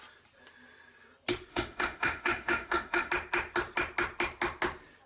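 Rapid mallet taps, about five a second, knocking edge trim flat into the edge of a wooden camper-furniture panel. The tapping starts about a second in, with a short break near the end. Each blow carries the same short ringing note from the board.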